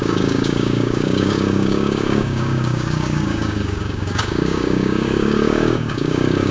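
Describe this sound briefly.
125cc dirt bike engine running at low speed. Its pitch rises and drops several times as the throttle is opened and eased off.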